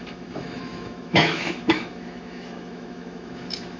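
A person coughing: two short, sharp coughs about half a second apart.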